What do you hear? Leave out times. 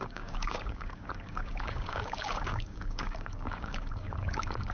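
Stand-up paddle strokes in calm lake water: the paddle blade dipping and pulling, with irregular splashes and water trickling and dripping around the board.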